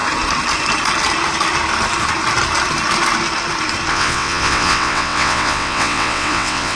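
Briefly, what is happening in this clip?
Battery-powered Plarail toy train (Keikyu 2100 series Blue Sky Train) running on plastic track: its small motor and gears whir steadily, with light clicks and rattles as the wheels pass over the track joints.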